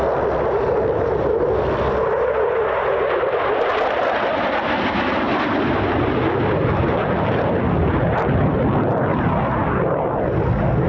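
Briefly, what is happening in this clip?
Belgian Air Force F-16 Fighting Falcon's Pratt & Whitney F100 turbofan, a loud continuous jet roar as the fighter manoeuvres through its display.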